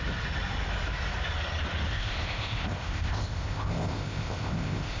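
Freight train hopper cars rolling past: a steady rumble of steel wheels on the rails.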